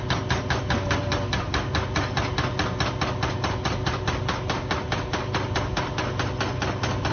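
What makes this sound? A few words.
hydraulic breaker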